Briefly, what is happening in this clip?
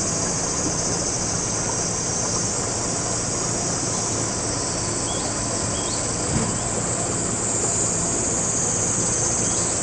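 A steady, high-pitched insect chorus.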